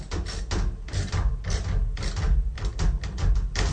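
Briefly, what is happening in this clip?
Hand tools and screws clicking and knocking against the sheet metal of a dryer's control panel, with bumping and rubbing from handling, as the control board's screw is driven back in. The noise comes in two busy stretches with a quieter pause between, and ends in a quick run of ratchet clicks from a socket wrench.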